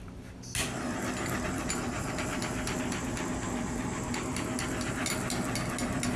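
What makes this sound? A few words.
butane torch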